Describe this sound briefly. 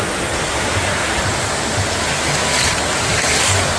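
River water rushing in a steady, even wash.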